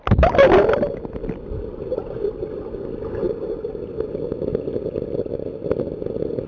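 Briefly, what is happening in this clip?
Tropical downpour on a swimming pool.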